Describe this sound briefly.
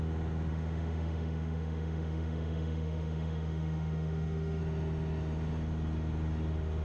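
Cessna 172S's Lycoming IO-360 four-cylinder engine running steadily at power.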